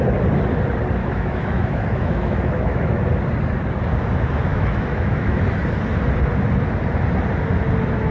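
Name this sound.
jet engine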